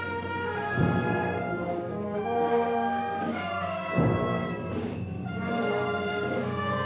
Antigua Guatemala, Guatemala - Procession in Antigua
25 March 2016, 15:00